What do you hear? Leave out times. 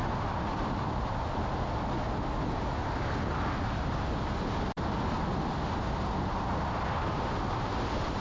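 Steady road noise of a car driving at highway speed: low tyre rumble on the pavement with wind rushing over the microphone.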